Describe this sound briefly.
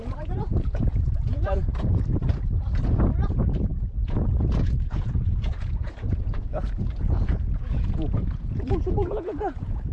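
Wind buffeting the microphone over choppy open sea.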